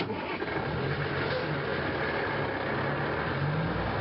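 Heavy truck's diesel engine starting with a sharp crack about a quarter second in, then running steadily with a low hum.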